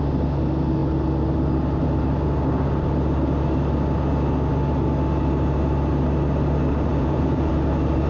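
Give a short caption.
Heavy truck engine droning steadily at a constant cruising speed, with tyre and road noise underneath.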